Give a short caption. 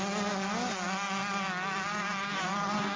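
Several 65cc two-stroke youth motocross bikes racing, their engines buzzing with pitch wavering as the riders work the throttle over a steady low drone.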